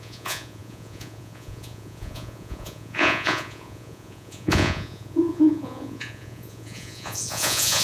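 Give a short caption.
Knocks and clinks of cookware.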